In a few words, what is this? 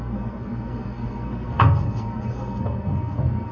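objects on counter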